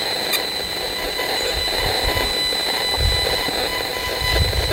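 Safe and Sound Pro RF meter's speaker giving a steady high-pitched tone, its audio rendering of the microwave signals it is picking up. A faint click about half a second in and a few low rumbles in the second half.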